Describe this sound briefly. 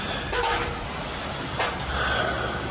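Heavy rain outside, a faint steady hiss.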